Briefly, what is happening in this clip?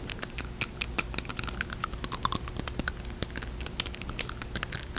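Long acrylic fingernails tapping rapidly on front teeth, a continuous run of sharp little clicks, picked up close to the mouth by a wired earphone's inline mic.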